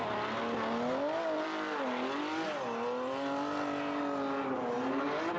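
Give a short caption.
Two drift cars in a tandem run, their engines revving up and down through the slides over a constant screech of spinning tyres.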